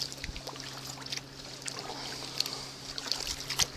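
Kayak paddle blades dipping into lake water, with irregular splashes and drips, over a steady low hum.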